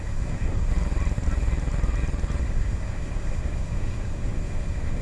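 Steady low rumble of wind buffeting the microphone, even in level throughout, with faint high bird calls above it near the start.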